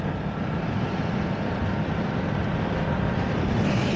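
The 895 cc parallel-twin engine of a BMW F900R running steadily while cruising at about 70 km/h, heard from the rider's seat with a steady rush of wind and road noise.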